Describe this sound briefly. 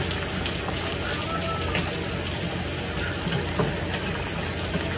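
Food sizzling in frying pans on a stovetop, a steady frying hiss.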